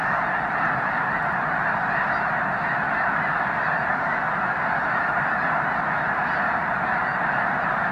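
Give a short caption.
A massive flock of snow geese calling, countless overlapping honks blending into a steady, unbroken din.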